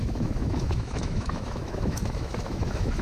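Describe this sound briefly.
Mountain bike descending a dirt forest trail: steady wind rumble on the microphone, with the tyres crunching over the dirt and the bike rattling and knocking over bumps throughout.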